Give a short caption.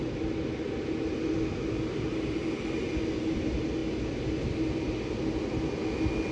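Boeing 777-9's twin GE9X turbofan engines running at low power as the jet taxis closer.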